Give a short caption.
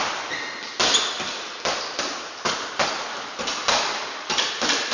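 Boxing gloves punching a double-end speed bag on elastic cords.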